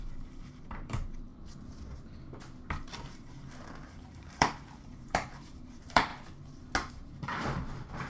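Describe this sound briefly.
Cardboard trading-card boxes and cards handled by hand.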